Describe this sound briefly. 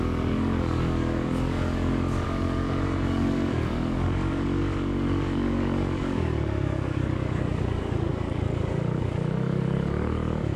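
Minibike's small single-cylinder engine running hard on a dirt track, its pitch rising and falling again and again as the throttle is opened and closed.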